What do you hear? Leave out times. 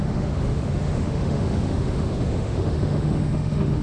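A skiff's outboard motor running steadily at speed, with heavy wind buffeting on the microphone.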